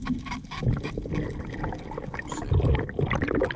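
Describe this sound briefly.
Water splashing, sloshing and gurgling heard from underwater as a freediver swims at the surface and dives, coming in irregular rushes.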